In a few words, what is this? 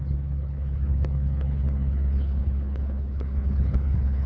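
aeroplane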